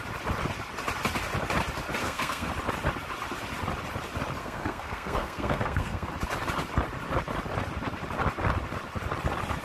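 Awam Express passenger train running at speed, heard from aboard at an open window: a steady rush of wheel and rail noise with frequent irregular clacks and rattles.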